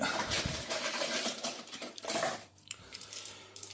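Coins clinking and jangling: a run of small metallic rattles and clicks, busiest in the first three seconds, with a louder clatter a little past the middle.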